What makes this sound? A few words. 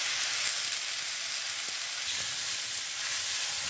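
frying pan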